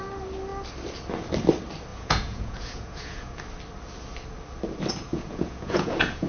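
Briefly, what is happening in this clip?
Mostly quiet.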